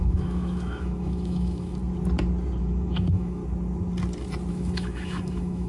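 A silicone spatula is pressed into and cuts through a soft egg whose shell has been dissolved in 4 molar nitric acid, leaving only the membrane and a cooked white. The cutting is faint and soft, with two short sharp clicks near the middle, over a steady low hum.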